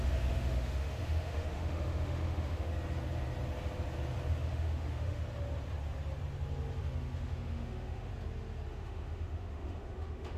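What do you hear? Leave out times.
Interior sound of an Irisbus Citelis 12 city bus under way: the Iveco Cursor 8 diesel engine's low drone through the Voith automatic gearbox, its pitch sliding down and up several times as the bus slows and accelerates, over road and body noise.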